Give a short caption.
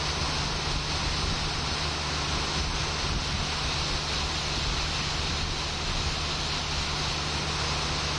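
Heavy rain pouring down steadily, with the low hum of a WDP-4 diesel locomotive's EMD two-stroke engine idling underneath.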